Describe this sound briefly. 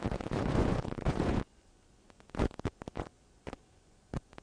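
Static hiss from an analog FPV video link, broken by sudden loud bursts of noise as the signal breaks up.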